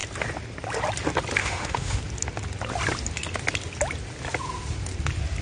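Shallow stream water sloshing and lightly splashing as hands work a fishing net through it, with many small scattered splashes and clicks over a low rumble.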